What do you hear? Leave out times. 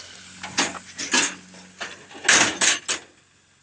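A small car rolling off a car trailer's metal ramps onto gravel: a steady hiss with a few loud scraping crunches.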